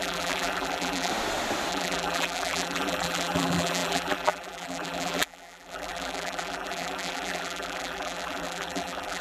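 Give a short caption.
Fast river water rushing steadily over a shallow riffle of rapids.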